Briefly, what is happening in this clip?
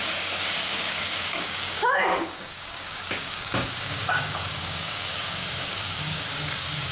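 Masala paste sizzling steadily as it fries in oil in a steel kadai, stirred and scraped with a steel spatula.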